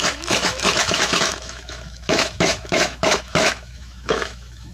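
Plastic packaging of a Lego set crinkling and rustling. From about two seconds in, a string of about six sharp plastic clicks and knocks follows as pieces and packaging are handled.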